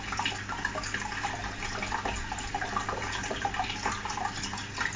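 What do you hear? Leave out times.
Aquarium water circulating and bubbling: a faint, steady trickle of water with many small crackles and drips, over a low steady hum.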